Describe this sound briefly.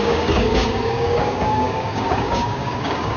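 Hiroshima Electric Railway 'Green Liner' articulated tram running past close by. Its traction motors whine in two tones that rise steadily in pitch as it accelerates, over the rumble of its wheels on the rails and a few sharp clacks.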